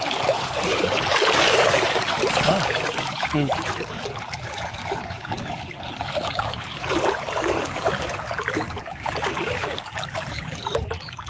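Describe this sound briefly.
Water splashing and trickling as a wet gill net is hauled up out of a river by hand, dripping back into the water, with sloshing from wading.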